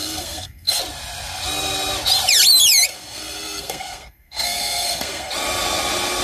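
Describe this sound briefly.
DeWalt cordless drill driving a wood screw into a countersunk pilot hole.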